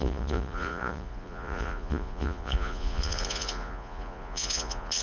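A hand socket ratchet clicking in quick runs as a bolt is turned, about three seconds in and again near the end, with a few sharp metal tool knocks and clinks in the first second or two.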